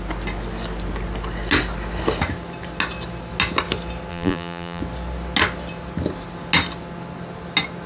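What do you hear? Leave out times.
Metal spoon and fork clinking and scraping against ceramic bowls and a plate while eating. The clinks come at irregular intervals.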